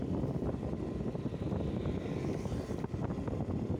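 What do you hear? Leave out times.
Motorcycle riding at speed on a concrete road.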